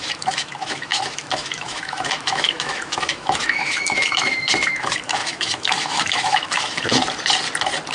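A thin wooden stick stirring watery plaster in a plastic tub: quick light clicks and taps of the stick against the tub with liquid swishing. A brief high squeak sounds about three and a half seconds in.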